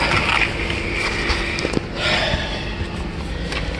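Handling and movement noise as a person gets into a car's driver seat: scuffing and rustling with a few light clicks and knocks, and the engine not yet running.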